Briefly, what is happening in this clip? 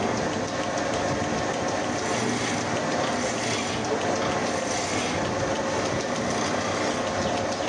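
A hand chisel cutting into a wooden spindle spinning on a belt-driven wood lathe, making a steady scraping hiss of shavings over the hum of the running lathe.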